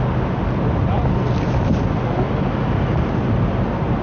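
Steady low rumble of outdoor background noise, like wind on the microphone, with faint indistinct voices and a single short knock about two seconds in.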